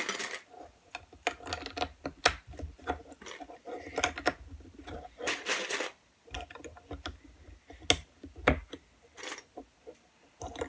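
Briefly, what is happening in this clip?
Plastic LEGO bricks clicking and clattering as they are handled and pressed together onto a build, in irregular sharp clicks with a few short rattling bursts.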